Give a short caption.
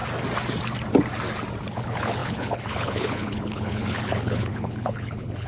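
Small waves lapping at a rocky lakeshore, with wind on the microphone and a low steady hum underneath.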